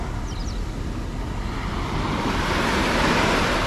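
Sea waves washing on the shore, one wave swelling and breaking about two and a half seconds in, with a steady rumble of wind on the microphone.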